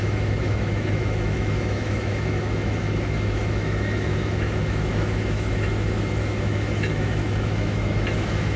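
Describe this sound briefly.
Steady low machinery hum inside a crane operator's cab as the crane hoists its container spreader, with a few faint clicks.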